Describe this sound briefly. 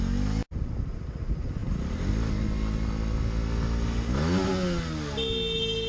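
On-board motorcycle engine revving up through the gears.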